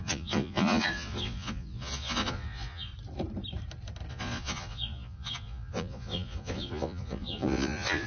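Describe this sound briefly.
Wrench and metal fittings clicking and knocking now and then as gloved hands work on a clutch master cylinder's fittings.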